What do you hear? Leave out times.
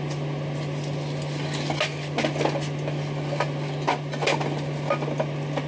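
Scattered clicks, clinks and knocks of a lifting chain, metal parts and wooden blocks as a bare diesel engine block is hoisted on an engine crane and shifted on its wooden supports.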